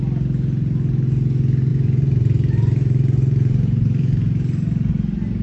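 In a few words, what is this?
car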